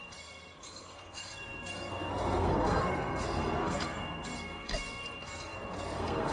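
Train running along the track: a steady rhythm of wheel clicks about twice a second, with high steady squealing tones and a rumble that swells and fades.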